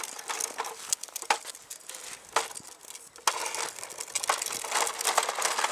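Plastic wheels of a Fisher-Price push walker rolling over a paved path: a continuous gritty, crackling rattle full of small clicks.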